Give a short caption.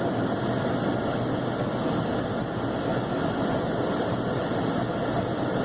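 Steady engine and road noise inside the cabin of a Chevrolet Cavalier driving at a constant pace on a snow-covered road.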